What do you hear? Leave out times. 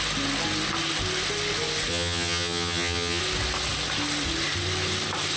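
Diced pork neck, bacon and smoked sausage with onion sizzling steadily in hot lard in a frying pan, stirred with a wooden spoon.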